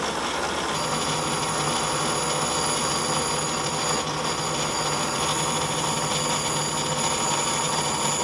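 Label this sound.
power tools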